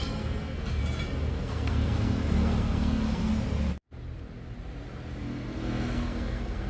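A motor vehicle running, a steady low engine rumble. The sound cuts out abruptly for a moment a little over three and a half seconds in, then carries on.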